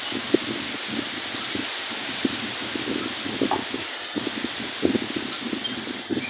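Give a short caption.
Outdoor ambience.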